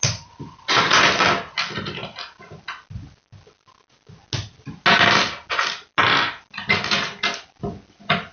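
Plastic K'nex connectors and rods clicking and rattling as they are handled and fitted together, an irregular run of short clicks and rustles, loudest a little past four and a half seconds in.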